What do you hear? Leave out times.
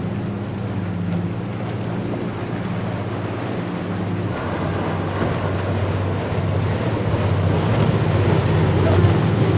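Boat outboard motors running at speed with a steady low drone, over the rush of wake and waves and wind on the microphone. The drone grows louder as a boat passes close.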